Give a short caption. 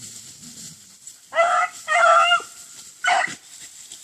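Beagle hounds baying.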